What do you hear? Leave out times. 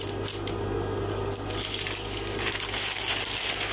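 Sheets of pattern paper rustling and sliding as they are handled, with scattered light pencil strokes as a pattern is traced onto paper.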